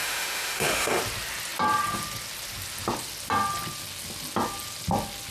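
Wooden spoon stirring vegetables frying in a stainless steel pan: a steady sizzle with a series of sharp knocks of the spoon against the pan, several leaving a brief metallic ring.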